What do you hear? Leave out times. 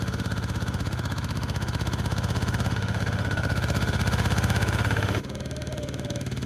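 Single-cylinder diesel engines of two-wheel walking tractors running steadily while hauling trailers of rice sacks through deep mud.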